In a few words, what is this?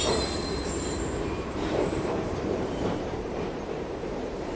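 rumble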